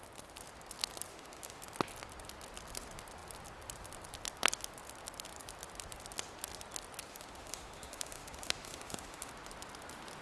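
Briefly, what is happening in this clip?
Campfire embers crackling: a dozen or so sharp, irregular pops and snaps over a steady hiss.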